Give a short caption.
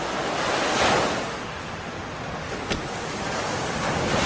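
Small sea waves washing onto a sandy beach.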